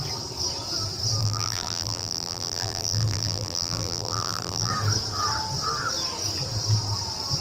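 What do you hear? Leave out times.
Outdoor ambience: a steady high insect trill.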